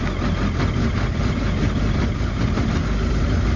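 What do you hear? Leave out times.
A car engine running steadily at a constant speed.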